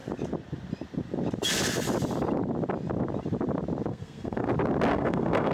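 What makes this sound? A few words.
horn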